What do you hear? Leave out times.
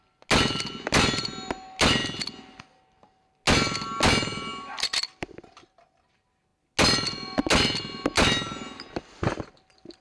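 Black-powder gunfire on a cowboy action stage.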